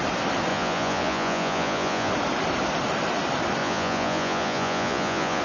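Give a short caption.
River water rushing and churning over the rock ledges of a waterfall's rapids, a steady even rush with no let-up.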